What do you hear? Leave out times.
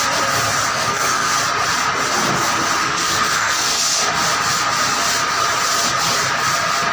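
A board duster rubbed rapidly back and forth across a chalkboard, erasing chalk writing in quick repeated scrubbing strokes.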